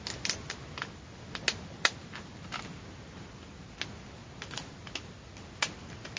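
Small sharp clicks and snaps at uneven intervals as 3D-printed plastic support material is picked and broken away from a printed part.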